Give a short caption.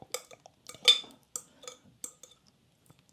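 A metal utensil clinking and scraping against glass dishes as a wet, chunky mixture is scraped out of a bowl into a glass baking dish: a string of irregular light clinks and knocks.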